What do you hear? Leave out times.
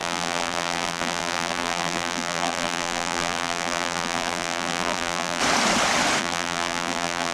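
Rocky forest stream rushing over stones and small cascades: a steady, full rush of water.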